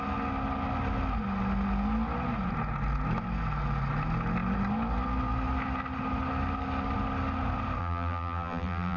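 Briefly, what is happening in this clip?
Polaris RZR XP 900 side-by-side's twin-cylinder engine running hard across sand dunes, its pitch rising and falling again and again as the throttle comes on and off, over a heavy low rumble in the open cab.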